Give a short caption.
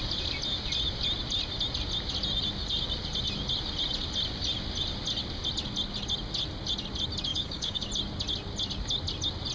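Baby robins in the nest begging for food: a rapid, continuous stream of high, thin chirps.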